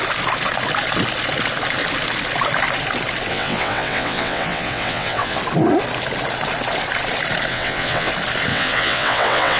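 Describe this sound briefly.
A jet of water pours steadily into a backyard pool, with a light splashing of the water.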